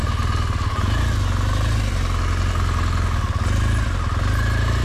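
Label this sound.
motorcycle engine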